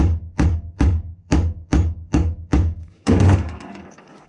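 Hammer tapping a roll pin punch in a quick, even series of about nine light strikes, driving a steel roll pin into a 3D-printed plastic part. About three seconds in comes a louder, longer clatter that fades away.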